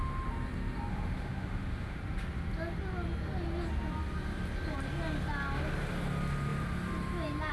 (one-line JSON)
{"title": "Taoyuan - Mother and child", "date": "2013-08-12 13:05:00", "description": "In the library next to the sidewalk, Sony PCM D50 + Soundman OKM II", "latitude": "24.99", "longitude": "121.31", "altitude": "104", "timezone": "Asia/Taipei"}